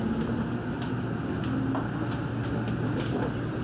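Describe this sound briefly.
Cabin noise of a Daegu Metro Line 3 monorail train pulling out of an elevated station and gathering speed: a steady rumble and hiss with brief humming motor tones at changing pitches and a few light clicks.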